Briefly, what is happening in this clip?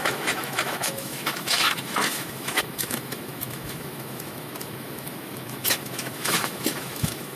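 A new bicycle chain being threaded by hand through a mountain bike's rear derailleur and over the cassette.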